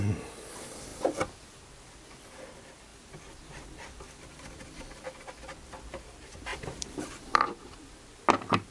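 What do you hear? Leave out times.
Handling noise at a workbench: wooden pieces and tools being picked up, set down and knocked together, giving irregular clicks, knocks and scrapes in clusters.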